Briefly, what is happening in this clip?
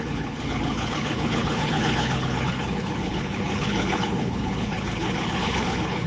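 The supercharged V8 of a Chevrolet Silverado, fitted with a new cam and an LT4 blower, idling steadily. It is running without its proper tune yet.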